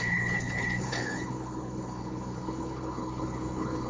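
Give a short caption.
John Deere 17D compact excavator's diesel engine running steadily, its note swelling and easing as the hydraulics work the arm. Several sharp knocks from the bucket and thumb setting logs in place.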